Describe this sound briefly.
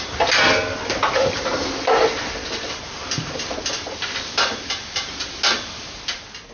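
Ironing a shirt.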